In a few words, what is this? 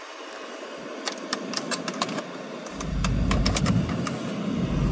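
car vent controls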